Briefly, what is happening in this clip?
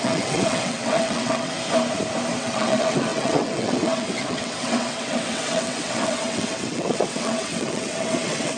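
Steam showman's road locomotive moving slowly along a gravel track, its engine working with a steady hiss of steam and a mechanical running noise, over a steady hum.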